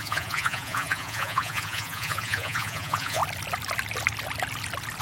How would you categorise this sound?
Soundscapes > Nature